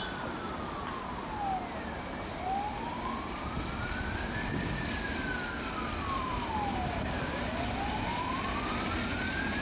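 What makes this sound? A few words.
siren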